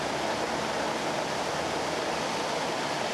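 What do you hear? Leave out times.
Steady rush of heavy rain and muddy runoff water pouring off a rock cutting onto a flooded motorway.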